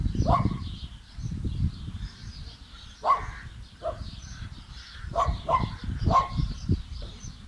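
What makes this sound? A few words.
animal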